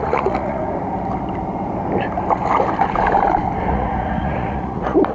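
Shallow pond water sloshing and lapping at the bank, with small scattered splashes and ticks over a steady outdoor hiss. It cuts off suddenly near the end.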